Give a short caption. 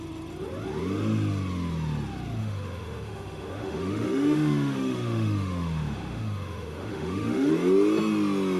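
Homemade optical multi-disc engine-sound generator imitating a Subaru EJ20 flat-four with equal-length exhaust, being blipped: the engine note rises and falls in pitch in a string of rev blips, several in quick pairs. A steady high whine runs under the later blips.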